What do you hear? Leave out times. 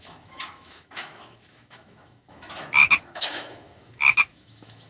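Steel gate being unlatched and pushed open: metallic clicks and clanks of the bolt and frame.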